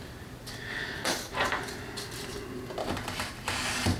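Handling noise from craft work at a table: light knocks, clicks and short scraping rustles as materials are handled, with a sharp click a little over a second in and a cluster of knocks near the end.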